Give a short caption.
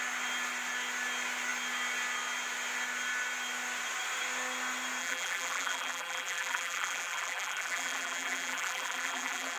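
Steady machine noise from a small electric motor running without a break: an even hum with a hiss above it.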